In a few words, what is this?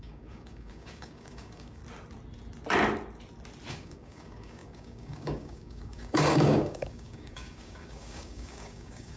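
objects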